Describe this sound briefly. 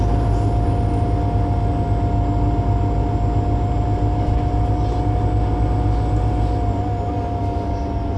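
Solaris Urbino 18 IV articulated bus's DAF diesel engine and Voith Diwa 6 automatic gearbox heard from inside the bus as it accelerates.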